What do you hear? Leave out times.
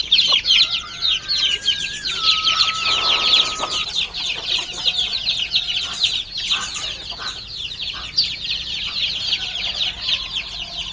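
A flock of young chickens peeping and cheeping, many high calls overlapping at once.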